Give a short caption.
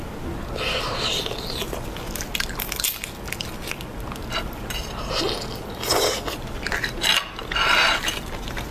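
Raw whole shrimp being peeled by hand close to the microphone: the shells crackle and snap in quick, irregular clicks, with chewing in between.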